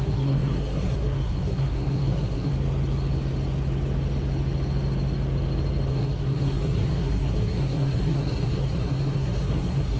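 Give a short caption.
Small helicopter in flight, heard from inside the cabin: a steady, loud drone of engine and rotors with a strong constant low hum.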